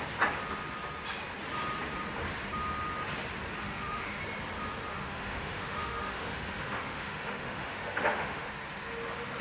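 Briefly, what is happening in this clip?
Caterpillar excavator's diesel engine running steadily under load as it pulls apart a building.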